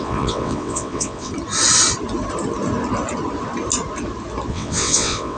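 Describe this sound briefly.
Close-up mouth sounds of eating fried quail by hand: wet chewing, lip smacks and many small clicks as fingers tear the meat from the little bones.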